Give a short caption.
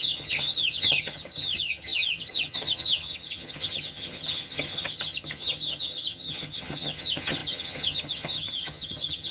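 A flock of young chickens peeping without pause: many short, high, falling chirps overlapping one another, with light taps of beaks pecking.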